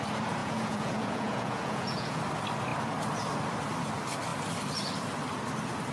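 Steady outdoor background hum and noise, like distant traffic, with three short faint high chirps in the middle and a couple of light clicks.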